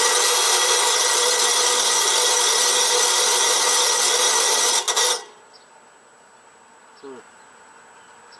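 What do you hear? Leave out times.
Electric starter cranking the Tecumseh 8 hp engine of a Massey Ferguson 8 garden tractor.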